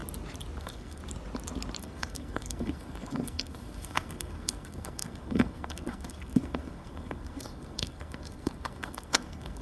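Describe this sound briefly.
Tabby kitten chewing and crunching a mix of dry kibble and wet chicken-and-tuna cat food: a fast, irregular run of small crunches and clicks.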